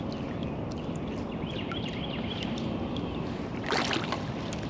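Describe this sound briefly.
Water washing steadily around a kayak sitting on calm water, with small ticks and knocks from the boat and tackle.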